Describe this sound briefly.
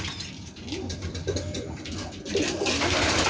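Racing pigeons cooing in their loft: low, repeated coos in several runs. There are a few short rustling noises in between, and a steady low hum underneath.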